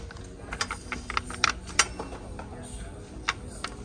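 Irregular light clicks and taps of glass and plastic cosmetic bottles being handled on a shelf: a cluster in the first half, the sharpest about two seconds in, and a few more near the end.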